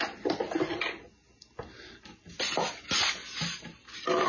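Scattered light clicks and rustles of hands handling a small plastic electric meal maker, its latch released and hinged lid swung open, with a louder knock near the end.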